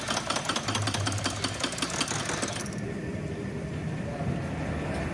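Small roller coaster cars rattling along their track in rapid, dense clicks, cut off suddenly about two and a half seconds in by a locomotive's engine running steadily with a low hum.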